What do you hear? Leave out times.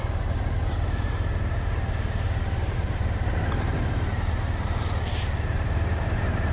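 Motorcycle running with a steady low rumble and noise, heard from the bike.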